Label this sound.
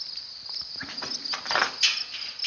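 metal hardware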